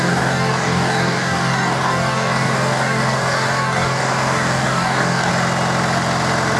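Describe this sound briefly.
The diesel engine of a 1977 JCB 2D Mk 2 backhoe loader idling steadily, freshly repaired with one new piston and two new cylinder liners.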